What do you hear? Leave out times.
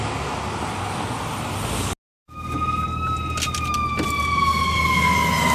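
Emergency-vehicle siren and diesel truck engines in city traffic.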